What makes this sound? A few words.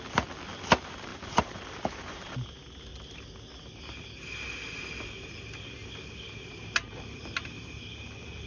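camp stove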